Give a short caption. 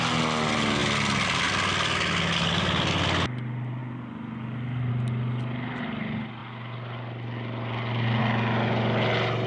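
North American B-25 Mitchell's twin radial engines and propellers running loud in low passes over the airfield, the engine note sweeping as the bomber goes overhead.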